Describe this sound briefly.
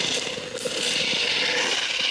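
Ice skate blades gliding and scraping over natural lake ice as a skater strides in.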